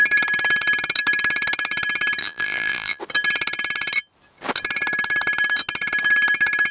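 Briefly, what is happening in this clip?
A hot Damascus steel billet being worked. First come scattered metal clanks and knocks while it is twisted in a vise.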